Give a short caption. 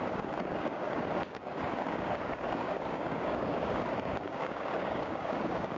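Many distant fireworks and firecrackers going off across a city at once, their popping and crackling merging into a continuous din.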